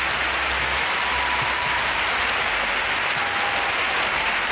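Large arena crowd applauding steadily.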